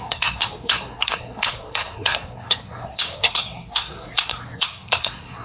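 Sun conures giving a run of short, sharp chirps, about twenty in quick, irregular succession, which stop shortly before the end.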